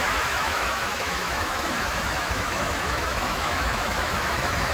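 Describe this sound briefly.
Ocean surf breaking and washing up on a sandy beach: a steady rushing noise with a low rumble underneath.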